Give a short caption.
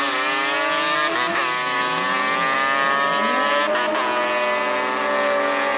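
Two-stroke drag motorcycle accelerating away down the strip, its pitch climbing and dropping again and again as it shifts through the gears.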